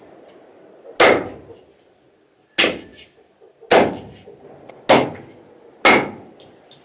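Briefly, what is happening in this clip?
Hatchet chopping a raw lamb leg into pieces through the bone on a wooden chopping board.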